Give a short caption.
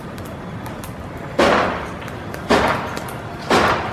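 Wood fire crackling with faint scattered ticks.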